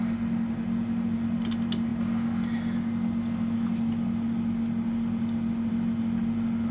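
Small electric motor of a rotating display turntable humming steadily, with a couple of faint ticks about one and a half seconds in.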